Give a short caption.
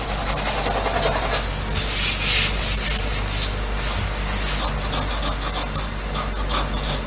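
Pencil lead scratching on paper in quick repeated hatching strokes while a drawing is shaded, over a steady low hum.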